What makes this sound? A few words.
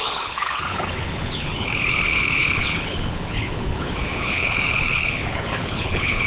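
frog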